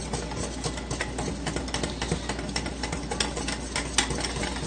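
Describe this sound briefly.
Wire whisk beating milk into powdered cheese in a bowl.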